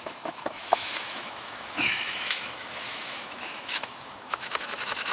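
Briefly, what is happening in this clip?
Custom bushcraft knife working a dry stick: sharp clicks and short scrapes of the blade on the wood.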